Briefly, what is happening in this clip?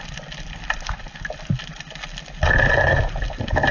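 Water splashing and gurgling against a spearfisher's action camera as he swims at the surface and dives.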